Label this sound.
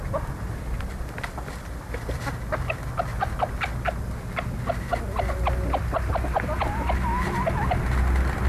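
chicken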